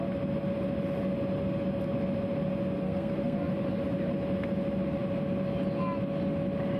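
Cabin noise of an Embraer 195 taxiing, its GE CF34-10E turbofan engines running at idle: a steady drone with a constant mid-pitched whine over a lower hum.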